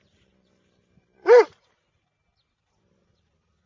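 A dog barks once, a single short bark about one and a half seconds in.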